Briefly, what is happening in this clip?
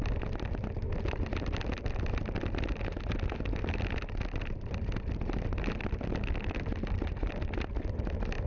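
Steady wind buffeting on a bike-mounted camera's microphone, with the continual rattle and knocks of a mountain bike ridden over rough trail.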